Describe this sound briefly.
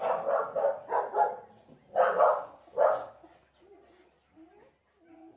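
Dogs barking.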